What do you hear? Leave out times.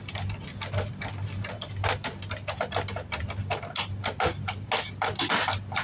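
Wood screws being turned by hand with a screwdriver into a wooden cot frame: irregular light clicks and ticks as the screwdriver works the screws.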